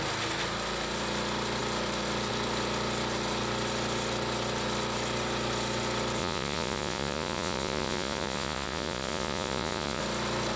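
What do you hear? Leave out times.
Multi-blade chopper-shredder-grinder machine running, a loud, steady mechanical drone that holds one pitch throughout.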